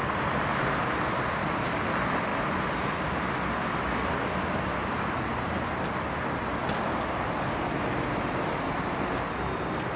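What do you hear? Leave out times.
Steady distant roar of a Boeing 777's jet engines at taxi power, holding an even level without rising or falling.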